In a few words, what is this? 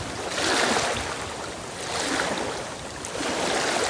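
waves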